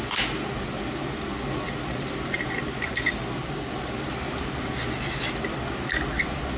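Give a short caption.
Handling noise at a soldering bench: scattered small clicks and taps as a pen-style soldering iron and metal helping-hand clamps are picked up and moved.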